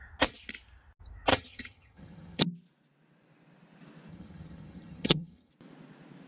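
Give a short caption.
A string of about fifteen sharp cracks from a .177 Anschutz 9015 air rifle firing pellets.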